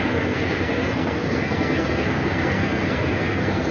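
Steady mechanical rumble with a low, even hum, unchanging throughout, as of machinery running.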